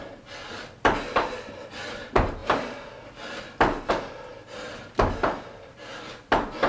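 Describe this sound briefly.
Sneakered feet landing on a hard floor during repeated jumps.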